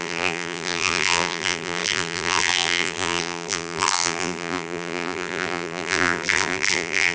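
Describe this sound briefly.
Pani puri eating: crisp hollow fried puri shells being cracked open and bitten, with irregular crunching and chewing from several people eating quickly.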